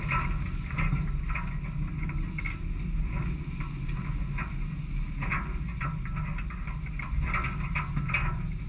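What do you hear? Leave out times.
Dazcat 1150 performance catamaran under sail at speed: a steady rumble of wind buffeting the deck-mounted microphone, with water rushing and splashing along the hulls as a constant irregular crackle.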